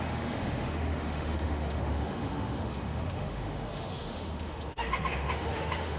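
Small birds chirping with short high calls, with a quicker run of chirps after about five seconds, over a steady low rumble.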